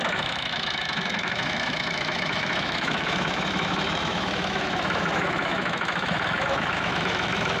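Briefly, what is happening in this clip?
Massey Ferguson 375 tractor's four-cylinder diesel engine running under load as the front loader digs and pushes soil, swelling louder a few times.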